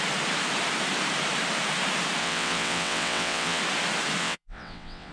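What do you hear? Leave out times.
Steady rushing water, an even hiss.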